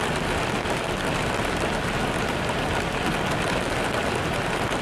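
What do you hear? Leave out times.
Freezing rain falling on icy outdoor surfaces: a steady hiss of rain dotted with many small ticks of drops.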